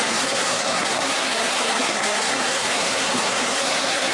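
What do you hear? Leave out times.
Water from a fountain spout pouring steadily into a stone trough, a constant splashing rush.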